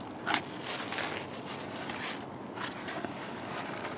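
Large zucchini leaves and stems rustling as a hand pushes through them, in a few short irregular rustles, the sharpest about half a second in.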